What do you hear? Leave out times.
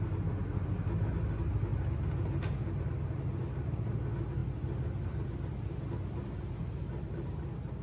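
Homemade 12 V to 220 V inverter humming steadily as it powers lit bulbs, a low mains-type buzz with a noisy edge.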